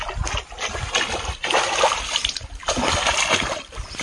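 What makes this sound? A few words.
fish splashing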